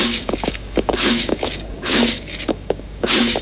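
Slow footsteps on a stone floor, four heavier steps about a second apart with lighter scuffs and clicks between them.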